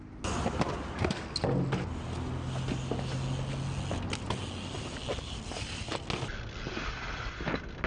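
BMX bike riding on concrete: the tyres roll on paving, and the wheels and frame knock sharply several times as the bike hops onto and lands off ledges.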